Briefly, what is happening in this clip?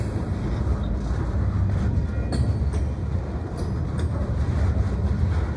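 Freight train boxcars rolling past: a steady low rumble of steel wheels on rail.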